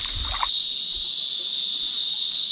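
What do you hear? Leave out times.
A steady, high-pitched insect chorus that does not let up.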